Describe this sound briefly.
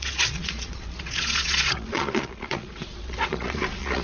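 Kitchen prep sounds.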